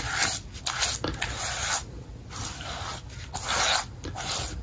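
Rice-straw brush scraping and swishing across the inside of a partly dried clay bowl, spreading white slip in several faint, short strokes.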